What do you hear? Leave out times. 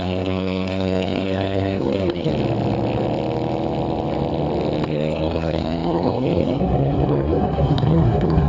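A racing buggy's engine at high revs, heard from on board. Its pitch climbs and falls several times as the throttle is lifted and reapplied through the corners.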